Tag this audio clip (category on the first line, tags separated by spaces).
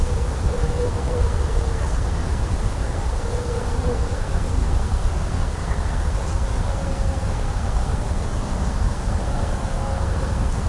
Soundscapes > Nature
meadow field-recording raspberry-pi phenological-recording alice-holt-forest natural-soundscape soundscape nature